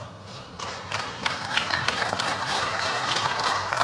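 Applause from the assembled members of parliament: many hands clapping, starting about a second in and growing louder.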